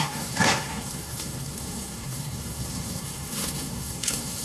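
Steak sizzling on the grate of a commercial charcoal grill, fat dripping onto the glowing coals and flaring, with a steady hiss. Two sharp snaps in the first second and a smaller one about four seconds in.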